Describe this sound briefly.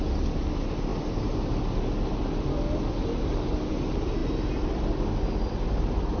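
Urban street traffic: a steady low rumble of vehicles running past.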